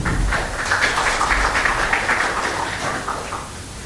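Applause from a small group clapping by hand. It swells within the first second and fades away near the end.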